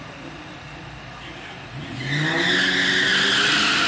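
Dodge Challenger SRT8's HEMI V8 revving up about two seconds in, with its rear tyres breaking loose into a loud, sustained squeal, as in a drag-strip burnout.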